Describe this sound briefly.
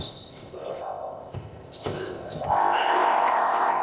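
Volleyball rally in a gym: the ball smacks sharply again and again as it is served, passed and hit, echoing in the hall.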